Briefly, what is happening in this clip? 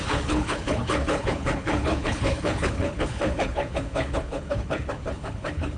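Narrow-gauge 0-4-2 saddle-tank steam locomotive Edward Thomas chuffing steadily as it pushes its empty carriages away, with the rumble of the train over the track. The sound fades gradually as the train draws away.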